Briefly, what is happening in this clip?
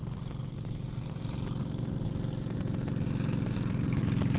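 A motor vehicle passing at a distance.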